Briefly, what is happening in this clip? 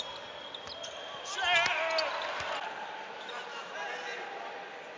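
Basketball game sound in a large arena: the ball bouncing on the hardwood court under crowd noise, with a man's voice.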